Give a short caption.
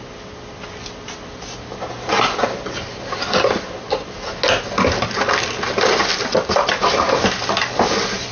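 Unboxing by hand: plastic wrap and bubble wrap crinkling and rustling as they are pulled from a cardboard box, with cardboard flaps scraping and tapping.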